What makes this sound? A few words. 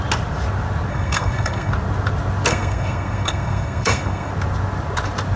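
ladder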